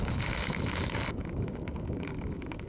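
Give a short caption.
Riding noise from a road bike.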